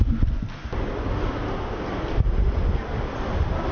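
Loud low rumbling of wind and handling noise on a handheld camera's microphone as it is carried along at a walk.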